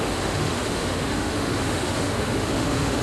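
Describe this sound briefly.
Plastic film recycling line running: a loud, steady industrial machinery noise.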